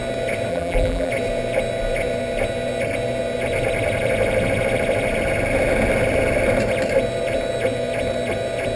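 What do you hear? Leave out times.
3D printer running.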